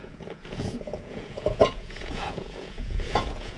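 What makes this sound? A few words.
breathing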